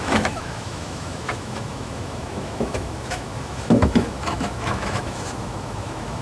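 A scatter of light wooden knocks and clicks from a chicken coop's wooden hatch being handled and opened, the loudest knock about four seconds in, followed by a quick run of smaller clicks.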